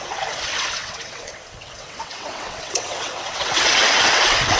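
Seaside outdoor ambience: a steady rush of wind and surf, with a louder rushing swell about three and a half seconds in that fades again.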